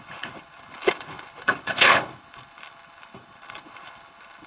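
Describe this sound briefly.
Handling noise from hands working on a foam model-plane tail and carbon fibre rod: scattered light taps, scrapes and rustles.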